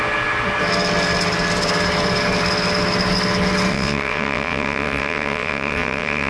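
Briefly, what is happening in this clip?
Rat Rig 3D printer's stepper motors whining faintly as the machine runs its Z-tilt bed-levelling routine, moving between probe points and adjusting its three Z motors.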